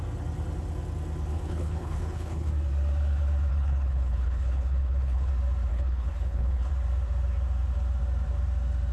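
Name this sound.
jeep engine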